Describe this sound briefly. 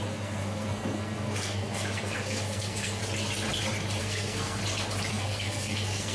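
Kitchen tap running into the sink.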